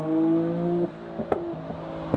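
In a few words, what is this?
car engine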